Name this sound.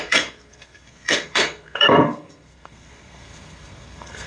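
metal knocking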